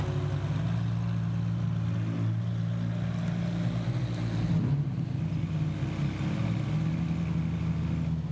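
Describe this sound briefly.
Ferrari 599 GTO's V12 engine idling.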